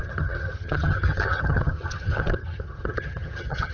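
Rustling and knocking of packing foam and cardboard being handled inside a bicycle shipping box, with scattered sharp clicks, the loudest about a second in and again around two and a half seconds.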